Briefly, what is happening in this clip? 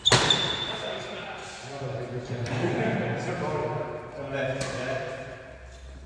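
Badminton rally in a large, echoing sports hall.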